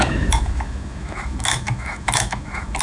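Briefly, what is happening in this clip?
M5 spiral-fluted tap being turned by hand to cut a thread in a steel gear hub.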